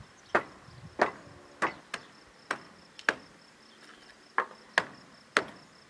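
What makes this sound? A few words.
hammer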